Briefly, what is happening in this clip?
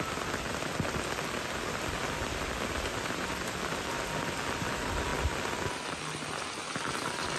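Heavy rain falling steadily, a continuous hiss with no other distinct sounds.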